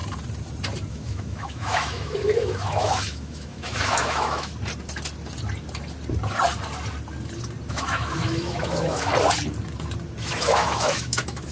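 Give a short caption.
Water splashing and squishing in irregular strokes as a soaked rug is worked during a wash, over a faint steady low hum.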